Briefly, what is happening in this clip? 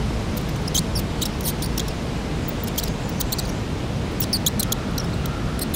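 Mice squeaking.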